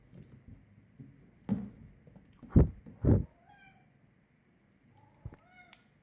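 Three heavy thumps about one and a half to three and a half seconds in, the loudest sounds here, then a cat's short, high meows: a few around three and a half seconds in and several more near the end.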